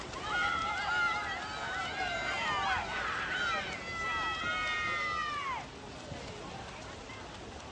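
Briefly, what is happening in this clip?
Spectators shouting and cheering on swimmers in a backstroke race.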